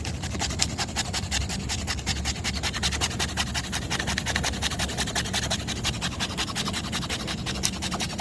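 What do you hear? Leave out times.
Knife blade scraping and shaving a fatwood stick into kindling.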